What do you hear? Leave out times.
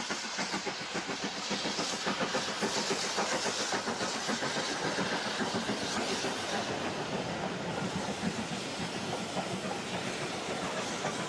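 Steam locomotive 70013 Oliver Cromwell, a two-cylinder BR Standard Britannia 4-6-2, working a passenger train with a fast, even beat of exhaust that grows from faint to loud as it approaches.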